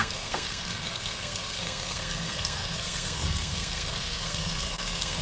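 Carrot and potato curry sizzling in oil and ghee in a clay handi over high heat: a steady frying hiss. One sharp click comes under half a second in.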